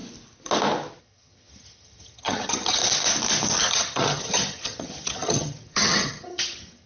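Sock fabric rustling and a cut plastic bottle crinkling and scraping as the sock is pulled and stretched over the bottle's open end by hand, with a run of small clicks. It ends in a sharp knock about six seconds in and a lighter one just after.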